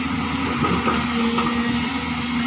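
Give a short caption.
JCB tracked excavator's diesel engine running steadily under load as the arm swings down and the bucket digs into earth.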